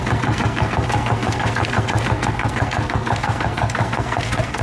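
Small vintage tractor's engine idling, with a steady, rapid firing beat.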